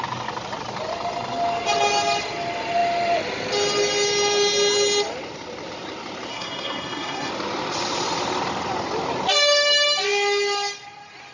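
Truck air horns sounding in three main blasts of different pitch, over the running diesel engines of passing trucks. The loudest blast comes near the end and cuts off sharply.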